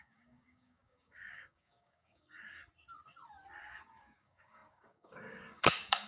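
Ball bearing toy gun firing one sharp shot about six seconds in, followed a moment later by a second, softer crack. Before the shot, birds call in the background.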